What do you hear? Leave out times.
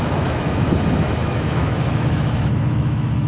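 Long freight train rolling past, a steady rumble of railcar wheels on the rails.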